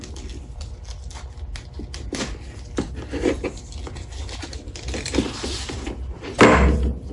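Leather strap rustling and rubbing as it is pulled through slots in a leash, with scattered small clicks from the brass swivel-snap clip being handled. One sharp knock, the loudest sound, comes near the end.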